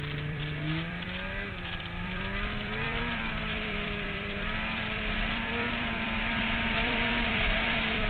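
Polaris 600 RMK snowmobile's two-stroke twin engine heard from the rider's helmet, rising in pitch as it accelerates from about half a second in, then holding a steady higher note while a rush of noise grows beneath it toward the end.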